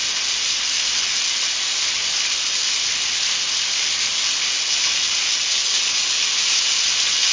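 Marinated beef steaks sizzling steadily as they sear in a frying pan on high heat.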